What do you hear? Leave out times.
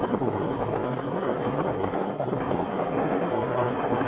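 Steady rush of wind over the microphone of a camera travelling along a road, with vehicle and road noise underneath.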